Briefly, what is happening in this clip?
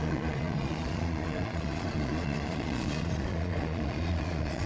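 Florida East Coast Railway intermodal freight cars rolling past at close range: a continuous rumble and clatter of steel wheels on the rails.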